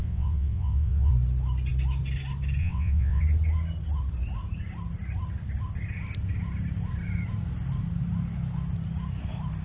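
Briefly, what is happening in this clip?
Insects chirping in steady rhythms.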